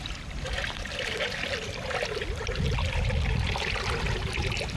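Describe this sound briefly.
Cooking oil being poured from a container into a cooking vessel.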